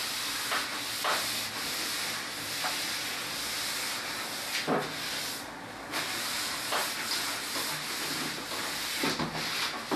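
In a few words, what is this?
chalkboard eraser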